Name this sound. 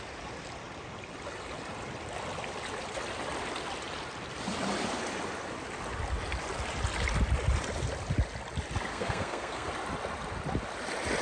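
lake waves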